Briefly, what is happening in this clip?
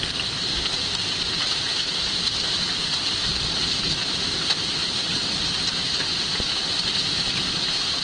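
Heavy thunderstorm rain with hail pelting down: a steady hiss with scattered sharp ticks of stones striking.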